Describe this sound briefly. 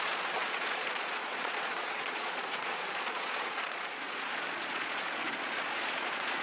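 Rain falling steadily on the fabric of a Pomoly dome hot tent, heard from inside.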